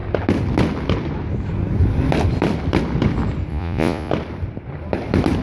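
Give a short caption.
Fireworks display: aerial shells bursting in quick, irregular succession, with sharp bangs and crackling throughout.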